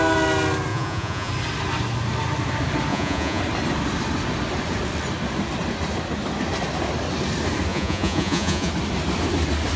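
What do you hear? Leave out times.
Canadian Pacific freight train passing.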